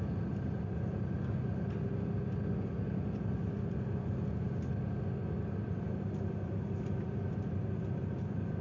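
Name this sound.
bus engine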